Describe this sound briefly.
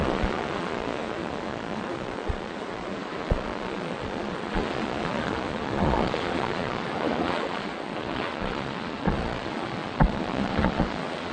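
Steady rushing of flowing water.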